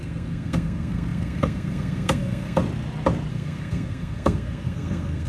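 Cleaver chopping roast duck on a thick wooden chopping block: about six sharp chops at uneven intervals. Under them is a steady low hum of street traffic.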